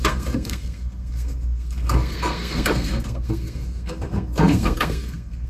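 A sheet-metal patch panel being pushed and shifted by hand against a truck's floor pan, with light scrapes, taps and clunks of metal on metal and a louder knock near the end. A steady low hum runs underneath.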